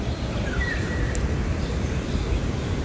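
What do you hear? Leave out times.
Corn sticks deep-frying in hot oil in a steel pan: a steady sizzling crackle of bubbling oil.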